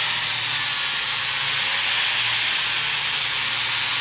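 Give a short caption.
Angle grinder mounted in a blade-sharpening jig, its abrasive wheel grinding the cutting edge of a steel lawn mower blade.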